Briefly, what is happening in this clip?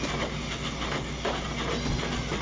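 Cats meowing.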